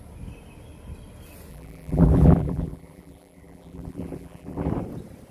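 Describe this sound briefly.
Wind buffeting the microphone in irregular rumbling gusts over a steady low outdoor hum.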